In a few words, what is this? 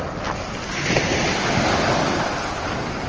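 sea waves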